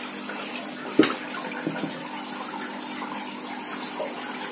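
Steady background hum and hiss, with a single sharp click about a second in and a fainter one shortly after as the circular saw's plastic body is handled.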